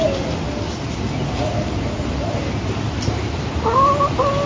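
Hens making short, soft pitched calls over and over, with a louder two-note call about four seconds in.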